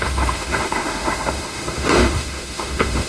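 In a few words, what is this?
ladle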